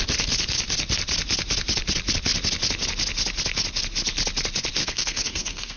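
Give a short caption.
Rubber gloves rubbing and crinkling close to a binaural microphone.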